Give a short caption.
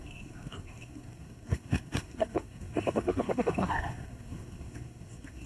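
Male red junglefowl clucking: short, sharp clucks, singly and in quick runs.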